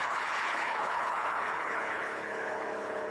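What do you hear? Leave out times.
Motor vehicle noise.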